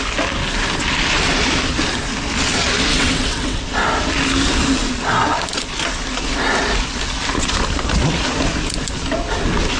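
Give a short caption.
Canyon Spectral mountain bike ridden over sandy forest singletrack, heard from a bike-mounted action camera: a steady rumble of wind on the microphone and tyres rolling on sand and dirt, with scattered clicks and rattles from the bike.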